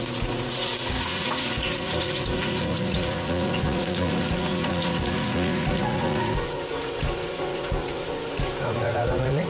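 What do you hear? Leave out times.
Sliced onions sizzling as they drop into hot oil in a steel pot: the sizzle starts suddenly at full strength and slowly eases.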